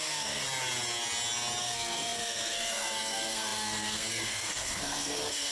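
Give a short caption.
Makita 115mm angle grinder with a 24-grit sanding disc grinding built-up paint off a wooden sash window frame. Its whine wavers up and down in pitch as the disc is worked along the wood.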